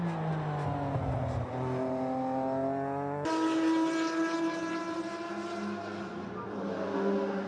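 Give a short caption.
Naturally aspirated Porsche 987 Cayman race car's flat-six running hard on a flying lap, its pitch climbing through the gears and dropping again on each downshift, several times over.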